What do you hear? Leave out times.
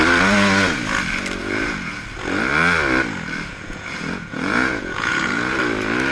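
Dirt bike engine revving up and down as it is ridden hard over a sandy track, its pitch rising and falling many times.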